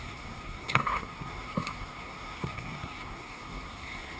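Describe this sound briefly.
Kayak paddle strokes dipping and dripping.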